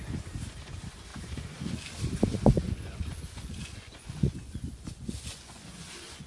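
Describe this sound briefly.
Cheetah feeding on a carcass.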